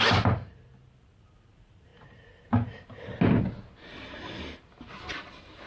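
A cordless drill in a short burst finishing driving a screw into a plywood board, then sharp knocks and scraping as the board is lifted and handled on the table saw top.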